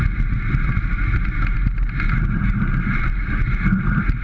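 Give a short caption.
A bike riding fast down a rough dirt trail: a steady rumble of tyres and frame with many short knocks and rattles from bumps and roots, mixed with wind on the action camera's microphone.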